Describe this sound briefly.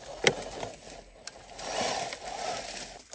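Small electric RC crawler truck driving over loose rock and gravel: the motor and gearbox whir in uneven surges as the tyres grind and crunch over stones. A few sharp knocks come from the truck bumping over rocks.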